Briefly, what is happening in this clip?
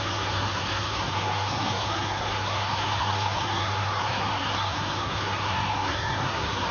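Steady droning workshop machinery noise, a fan or motor.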